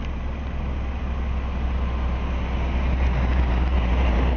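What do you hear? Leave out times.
Car engine idling steadily with a low hum.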